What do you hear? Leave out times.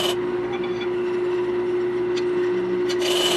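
Wood lathe running with a steady hum while a turning tool cuts the spinning oak bowl, the cutting hiss coming in two long passes.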